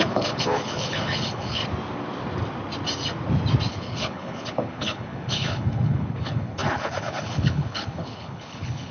Binckhorst, L' Aia, Paesi Bassi - Crackling flag
A flag crackling and traffic. Recorded with Zoom H2n in mid/side mode.
Nederland, European Union, 14 March 2013